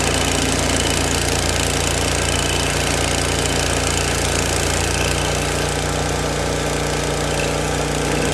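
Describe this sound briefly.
Engine of an old Vermeer stump grinder running steadily.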